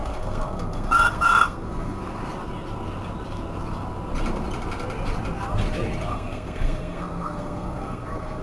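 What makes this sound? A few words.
trolleybus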